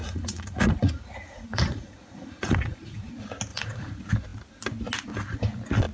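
Sticky green slime with Play-Doh mixed in, kneaded and pulled between the fingers and off the tabletop, making irregular sharp clicks and small wet pops.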